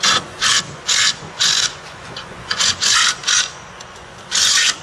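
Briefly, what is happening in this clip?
Cordless power driver running fasteners through a steel wall bracket into the wall.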